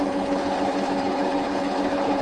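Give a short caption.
Film projector running: a steady mechanical clatter with a constant hum.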